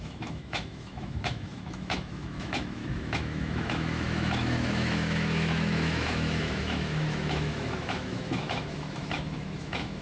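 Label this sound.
lantern pump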